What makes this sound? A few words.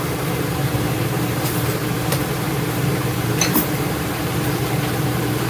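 machine hum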